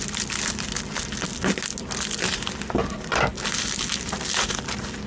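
Scissors cutting through a plastic bubble-wrap package: irregular sharp snips over crinkling plastic, the loudest about three seconds in and just before the end.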